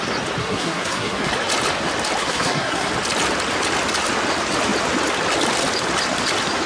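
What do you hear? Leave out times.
Steady water splashing and sloshing, with scattered small splashes, as ostriches bathe in a shallow pool.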